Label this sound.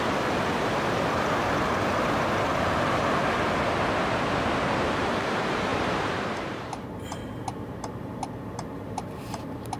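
turn signal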